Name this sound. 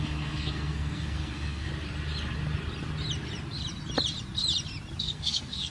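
birds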